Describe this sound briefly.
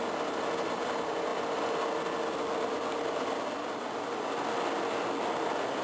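Steady mechanical drone of background machinery with a constant mid-pitched hum, unchanging throughout.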